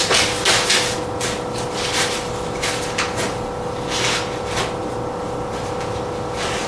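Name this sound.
garbage rustling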